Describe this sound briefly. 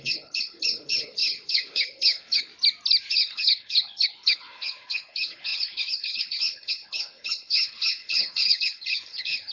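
Grey francolin chicks peeping.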